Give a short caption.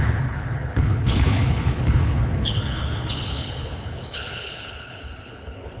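Indoor volleyball being played: repeated sharp hits and thuds of the ball, with players' shouts and short high squeaks, echoing in a large sports hall.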